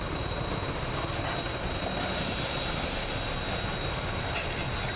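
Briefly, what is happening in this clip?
Southern Railway 630, a 2-8-0 steam locomotive, passing with its train: dense exhaust and running-gear noise and steel wheels clattering on the rails.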